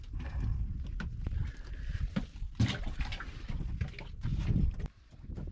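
Water sloshing and splashing around a small fishing boat, with a steady low rumble and repeated knocks, the sharpest about three seconds in.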